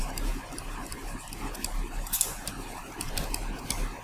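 Pen stylus tapping and scratching on a tablet while handwriting: irregular light clicks and scrapes, over a low steady hum.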